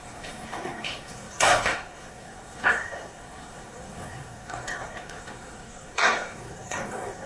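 A handful of sharp clicks and knocks, the loudest about one and a half seconds in and again about six seconds in, from a gas stove burner being lit and utensils being handled at a non-stick kadhai.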